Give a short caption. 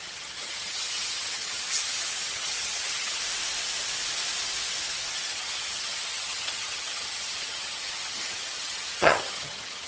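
Sliced deer heart sizzling steadily on a hot flat-top griddle.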